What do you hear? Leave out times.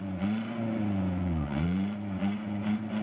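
Modified Mahindra jeep's engine revved hard again and again.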